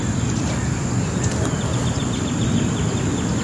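Small birds chirping in short, falling notes, with a quicker run of chirps around the middle, over a low steady rumble.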